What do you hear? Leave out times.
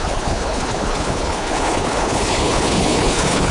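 Surf washing over lava rocks, with wind buffeting the microphone.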